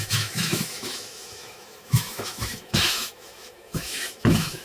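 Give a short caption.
A long, thin wooden rolling pin rolls out a large sheet of flatbread dough on a floured cloth, making soft, irregular thumps and rubbing.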